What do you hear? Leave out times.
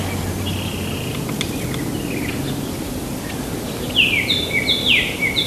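A fishing rod swishes through a cast.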